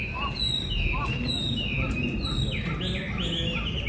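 Cheetah chirping: a run of short, high, bird-like calls, each dropping in pitch, repeated every second or so and coming faster toward the end, over a steady low background rumble.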